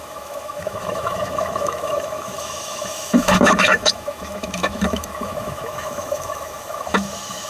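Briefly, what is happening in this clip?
Muffled underwater sound picked up by a submerged camera.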